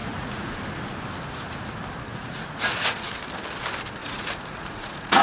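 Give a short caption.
Camping gear being handled over a steady background rush.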